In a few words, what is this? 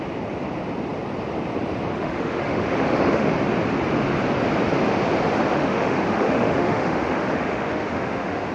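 ocean waves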